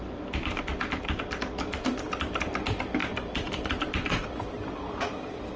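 Rapid typing on a computer keyboard: a quick run of keystrokes lasting about four seconds, ending with a slightly louder keypress.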